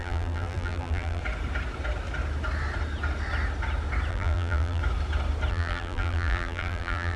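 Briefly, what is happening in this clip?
ALCO WDM-3A diesel locomotive's 16-cylinder engine running with a steady low rumble as it pulls a passenger train slowly forward. A patter of short high-pitched chirps or ticks sounds over it.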